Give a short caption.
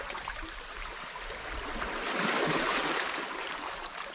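Small sea waves washing in on a sandy, rocky shore.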